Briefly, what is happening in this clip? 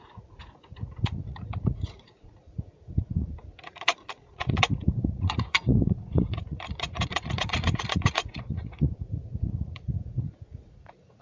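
Steel parts of a 14.5 mm anti-aircraft machine gun being handled and fitted together by hand: scattered metallic clicks, knocks and scrapes.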